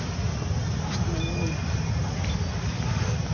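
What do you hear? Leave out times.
Insects droning on one steady high-pitched note, over a constant low rumble.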